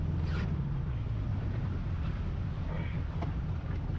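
Wind buffeting the microphone and water rushing past a small wooden boat under way, over a steady low rumble.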